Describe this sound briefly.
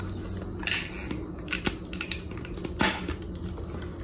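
Plastic mouse trap being handled and worked on: irregular hard plastic clicks and taps as its parts are fitted, with a couple of brief scraping sounds.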